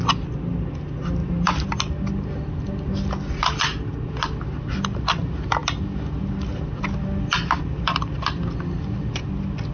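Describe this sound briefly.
Irregular sharp clicks and taps of a wrench on the sensor bung's nut and the plastic fuel pump housing as the nut is tightened, in small clusters over a low steady hum.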